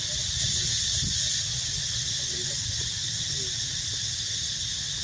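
Steady high-pitched drone of insects in the surrounding vegetation, with a low rumble underneath.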